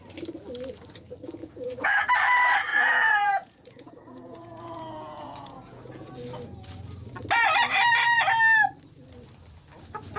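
Rooster crowing twice, about five seconds apart, each crow about a second and a half long and trailing off in a falling note.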